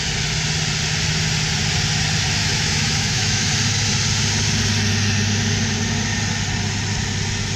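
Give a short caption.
Versatile 550 Delta Track tractor's 15-litre Cummins diesel pulling a 14-bottom moldboard plow past at close range.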